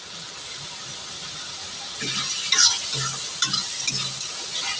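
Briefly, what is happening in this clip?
Tomato-and-spice masala sizzling steadily in a metal kadhai.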